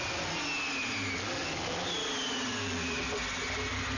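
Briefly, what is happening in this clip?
Turbocharged six-cylinder rear engine of a twin-engined Opel Calibra drag car running on its first start.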